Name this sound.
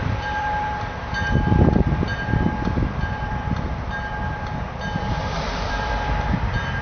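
locomotive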